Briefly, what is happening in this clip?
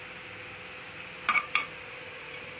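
A metal spatula clinking against the inside of a small pressure cooker while stirring seeds in hot oil.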